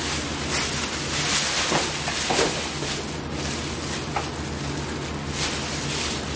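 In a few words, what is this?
plastic bag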